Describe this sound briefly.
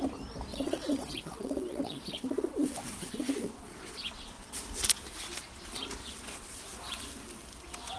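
Domestic racing pigeons cooing, with low curved coos repeating again and again.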